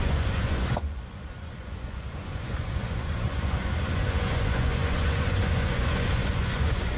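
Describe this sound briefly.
Motor vehicle driving along an unpaved forest road: steady engine and road noise with a heavy low rumble.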